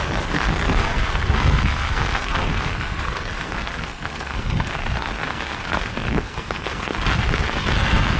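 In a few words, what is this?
rain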